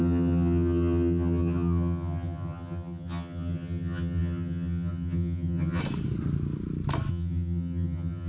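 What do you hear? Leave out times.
Kawasaki KLX pit bike's small four-stroke single-cylinder engine running steadily under throttle, heard up close from the rider's seat.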